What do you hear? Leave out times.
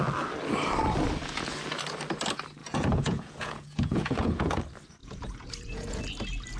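Irregular knocks and clatter on a fishing kayak, with water splashing and sloshing against the hull.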